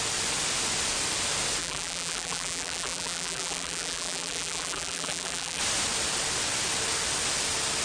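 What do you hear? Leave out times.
Loud, steady hiss of static, strongest in the treble and unchanging throughout, with a faint steady tone underneath.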